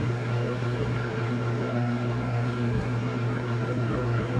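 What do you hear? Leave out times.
Espresso machine pump running steadily as a shot is pulled, a continuous low hum.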